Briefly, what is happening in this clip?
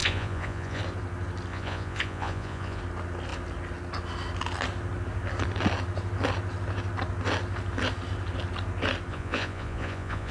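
Close-miked eating: crisp bites and chewing of raw cucumber and salad, with short crunches and crackles throughout.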